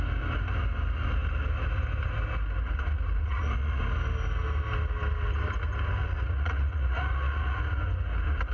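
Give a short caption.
2016 Yamaha YXZ1000R side-by-side's three-cylinder engine running under way, heard from inside the open cab, its note rising and falling several times as it speeds up and slows.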